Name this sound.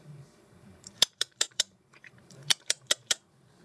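clicks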